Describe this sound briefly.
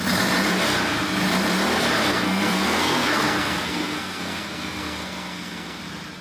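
An engine revving.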